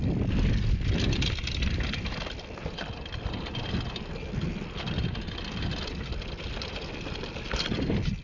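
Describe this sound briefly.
A 2014 Giant Glory downhill mountain bike descending a dirt trail.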